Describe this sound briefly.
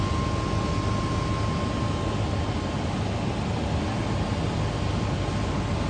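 Helicopter cabin noise in flight: a loud, steady drone of engine and rotor heard from inside the cabin, with a thin steady whine running through it.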